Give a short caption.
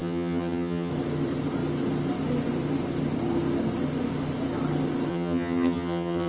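Soccer match ambience: a steady low hum runs under faint, distant shouting from the field.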